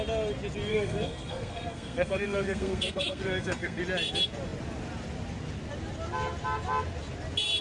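Busy roadside with a crowd talking and vehicle horns honking: short high toots about two and a half and three and a half seconds in and again near the end, and a quick run of four lower beeps just before that.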